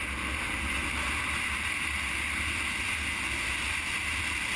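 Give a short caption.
Motorcycle engine and wind noise on the microphone while riding.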